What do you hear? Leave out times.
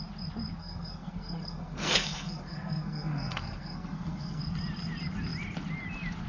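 Insects chirping steadily in a quick pulsing rhythm, with a few faint bird calls.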